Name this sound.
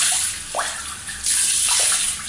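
sink tap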